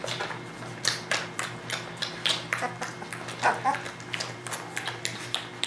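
Newborn Weimaraner puppies giving short, irregular squeaks and whimpers, one more drawn-out cry a little past the middle, over a steady low hum.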